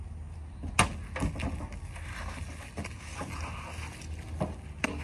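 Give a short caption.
Handling noise from an air-ride tank being set on and moved about on a pickup's hood.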